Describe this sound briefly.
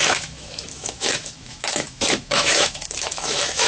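Sticky black slime being kneaded, squeezed and stretched by hand, with clear slime being worked into it, giving a run of irregular wet clicks and crackles as it folds and pulls apart.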